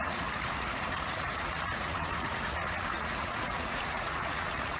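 Pond fountain's water jet shooting out of a squirrel statue and splashing steadily onto the pond surface, an even rushing splash.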